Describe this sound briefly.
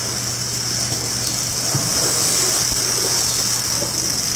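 Steady high-pitched hiss of outdoor background noise over a low steady hum.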